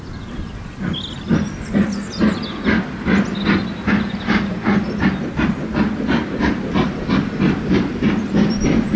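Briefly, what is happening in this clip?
Steam locomotive working hard as it pulls a train away.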